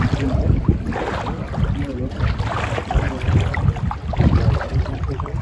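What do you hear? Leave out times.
Shallow water sloshing and lapping around a large barramundi as it is held upright by hand and swum off for release, with small irregular splashes.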